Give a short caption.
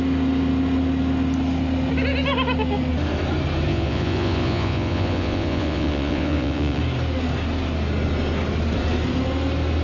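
City bus engine heard from inside the passenger cabin, a steady low drone whose pitch rises and falls as the bus changes speed.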